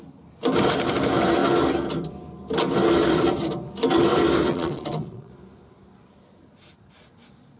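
Small gasoline engine on an irrigation wheel-line mover catching on starting fluid: it fires and runs for a second or two, then dies, three times in a row before going quiet.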